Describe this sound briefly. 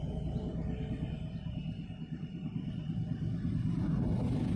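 Low engine rumble that fades a little.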